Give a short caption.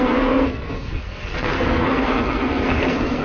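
Hardtail mountain bike's rear freehub buzzing as it coasts, over tyre rumble on a hard-packed gravel track.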